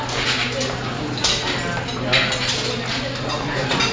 Schwäbisch Gmünd, Deutschland - Mensa
University of Design, Lunch Break in the Mensa